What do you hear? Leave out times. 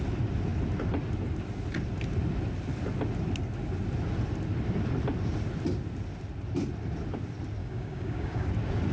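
A city bus in motion: a steady low engine and road rumble.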